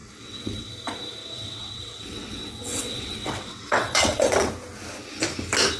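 Kitchen utensils clinking and knocking against metal a few times, then a wooden spatula starting to scrape across the tawa near the end.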